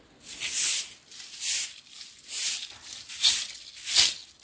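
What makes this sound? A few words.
broom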